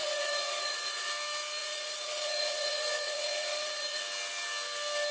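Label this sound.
power tool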